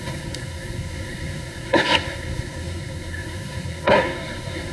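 Two sharp clanks about two seconds apart, a cup measure knocking against a frying pan while scooping curry out of it; the second clank is louder and rings briefly.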